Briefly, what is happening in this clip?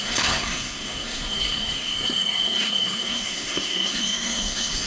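A steady high-pitched drone of tropical forest insects, several even tones held over a hiss.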